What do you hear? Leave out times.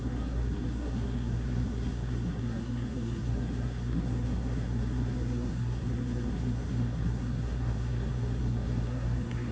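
Steady low hum with a faint hiss underneath: constant background room noise.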